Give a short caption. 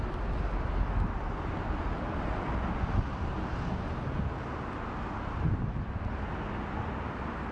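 Dash 8 turboprop on final approach.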